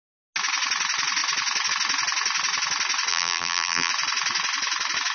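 Oscillating-cylinder "wobbler" model steam engine running on compressed air: a steady hiss of air with a fast, even chuffing from the exhaust. The sound starts abruptly a little under half a second in.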